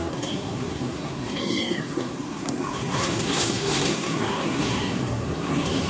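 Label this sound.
monkey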